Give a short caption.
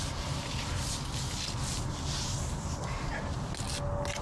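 Yellow polyethylene gas pipe being handled and fed into a trench, the plastic scraping and rustling against soil and dry brush.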